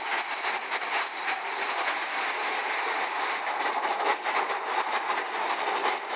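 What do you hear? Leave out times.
Mine-train roller coaster running along its track, heard from a seat in one of its cars: a loud, steady rattle and clatter of the cars on the rails.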